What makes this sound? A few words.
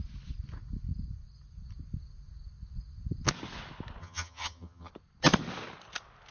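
shotgun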